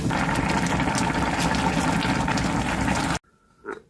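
Stew bubbling at a rolling boil in an aluminium pot as a wooden spoon stirs through it, with a steady seething and crackle of bursting bubbles. It cuts off suddenly about three and a half seconds in, leaving a faint tap near the end.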